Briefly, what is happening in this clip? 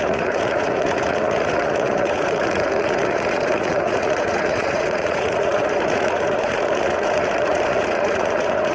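A vehicle engine running steadily.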